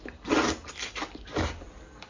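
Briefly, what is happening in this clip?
A person slurping wide rice noodles from a cup of spicy broth.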